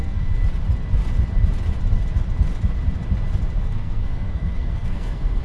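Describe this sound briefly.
Boeing 747-400 freighter's takeoff roll heard from the cockpit, with the engines at takeoff thrust: a dense, steady low rumble, jolting unevenly with the roll along the runway.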